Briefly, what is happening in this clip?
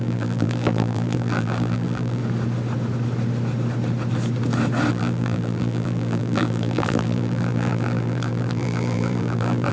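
Conklin Duraflex Elements fountain pen's medium nib writing on Tomoe River paper.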